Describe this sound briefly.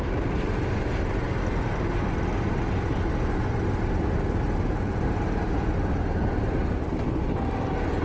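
Steady, loud vehicle noise of engine and road while driving along.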